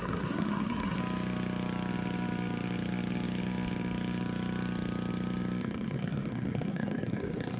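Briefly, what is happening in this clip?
A piston engine running steadily at one speed close by, starting abruptly. Over it a fainter engine note slowly rises and falls in pitch as a propeller aircraft flies overhead.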